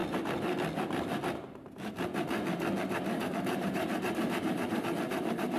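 Hand saw cutting through a particleboard disc, quick even rasping strokes with a short pause about one and a half seconds in.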